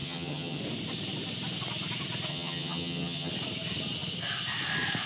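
Wind rushing over the microphone of a moving motorbike, with the steady low drone of its engine underneath; one light knock near the end.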